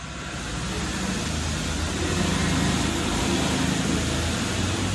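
A motor vehicle's engine hum and noise, swelling over the first couple of seconds and then holding steady.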